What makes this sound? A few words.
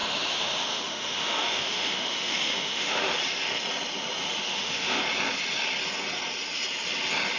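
brazing torch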